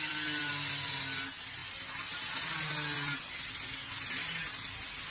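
A machine or power tool running with a steady hum, which grows louder in three stretches and eases off in between.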